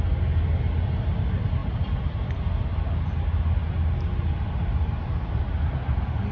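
Steady low outdoor rumble, strongest in the bass, with an even hiss above it and no single event standing out.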